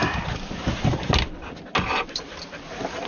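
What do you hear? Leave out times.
Metal clinking and rattling as a dog lead's brass snap hook and other metal gear are handled, with scattered sharp knocks.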